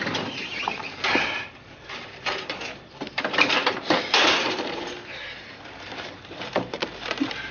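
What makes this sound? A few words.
riding mower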